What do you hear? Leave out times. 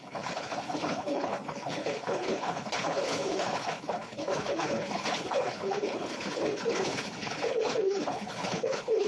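Racing pigeons cooing.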